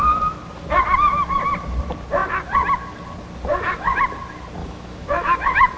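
Animal calls in five short bouts, each a cluster of high, wavering, pitched cries, repeating about every second or so.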